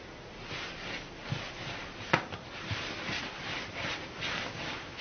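Palms rolling a rope of bread dough back and forth on a wooden tabletop: repeated soft swishing of skin and dough on the wood, about two strokes a second, with a couple of sharp taps on the table.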